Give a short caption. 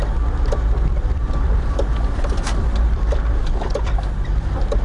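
Heard from inside the cabin, a vehicle drives slowly over a rough dirt track. The engine and tyres make a steady low rumble, with frequent knocks and rattles as the vehicle jolts over the bumps and ruts.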